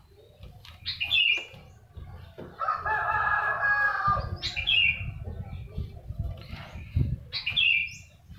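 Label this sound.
rooster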